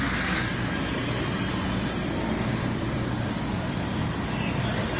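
Fire trucks' diesel engines running steadily, with a brief hiss in the first half second.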